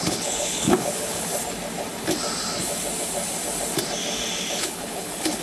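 Steady loud hiss of air or steam escaping from a small homemade single-acting piston engine fed through a hose. Scattered irregular clicks and knocks come from the engine as a hand nudges it.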